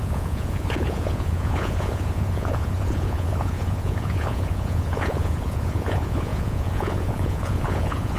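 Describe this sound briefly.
Choppy lagoon water lapping and splashing against a concrete slipway, many small irregular splashes over a steady low rumble of wind on the microphone.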